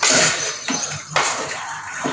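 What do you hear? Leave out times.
A metal spoon clinking and scraping against the inside of an aluminium pressure cooker pan as food is stirred, in quick irregular strokes.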